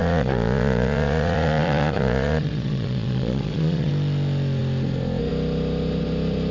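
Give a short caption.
Ducati Multistrada V4S's V4 engine running through a full Akrapovic exhaust system, accelerating up through the gears with quick upshifts.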